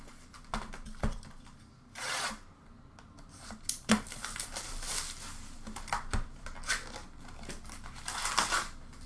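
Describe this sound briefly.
Foil wrappers of hockey card packs being torn open and crinkled while the cards are handled.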